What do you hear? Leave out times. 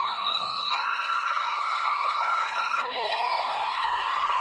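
Several women screaming and shrieking at once, loud and high-pitched.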